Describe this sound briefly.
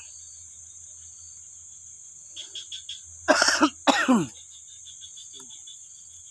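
Night insects keep up a steady high-pitched drone.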